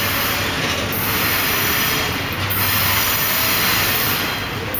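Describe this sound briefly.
A CSX double-stack intermodal freight train rolls past close by: a steady, loud noise of steel wheels on rail from the passing well cars, with a faint, wavering wheel squeal.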